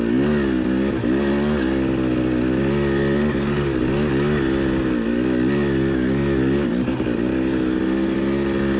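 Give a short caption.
Husqvarna TX300i two-stroke dirt bike engine under way, its revs rising and falling over and over as the throttle is opened and closed.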